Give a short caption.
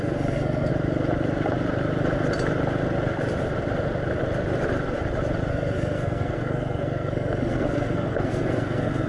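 Small motorcycle engine running at a steady pace while the bike rides over a broken, rocky dirt road, with a couple of faint knocks.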